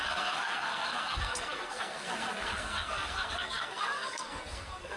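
Audience laughing after a joke, loud at first and dying away over the few seconds.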